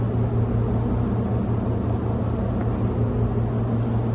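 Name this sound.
machine hum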